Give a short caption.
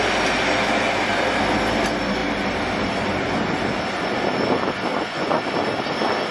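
HGMU-30R diesel-electric locomotive, powered by an EMD diesel engine, running past at speed.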